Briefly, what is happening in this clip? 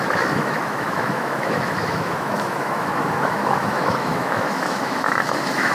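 Steady rush of wind on the microphone mixed with surf on a rocky shore.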